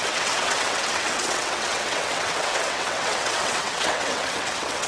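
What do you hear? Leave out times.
A group of people doing body percussion: hand claps and chest slaps in a steady rhythm, with a few short vocal sounds mixed in and a couple of louder strikes.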